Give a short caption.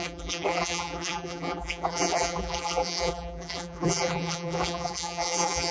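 Close-miked eating of spicy cup noodles: steady wet chewing and mouth clicks.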